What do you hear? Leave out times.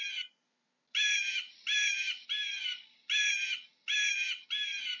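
Eagle calling.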